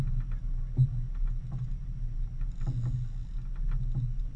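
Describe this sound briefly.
Muffled underwater sound of a hooked mahi-mahi thrashing and splashing at the surface.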